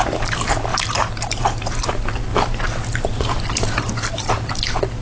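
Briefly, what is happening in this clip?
Close-miked eating sounds: chewing and biting with many small clicks and crunches, over a steady low hum.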